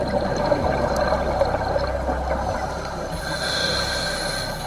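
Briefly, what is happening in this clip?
Underwater ambience picked up by a diver's camera: a steady rush of water noise.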